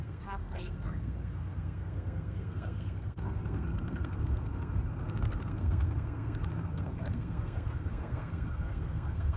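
Steady low rumble of a tour coach's engine and road noise heard from inside the cabin, with faint voices over it.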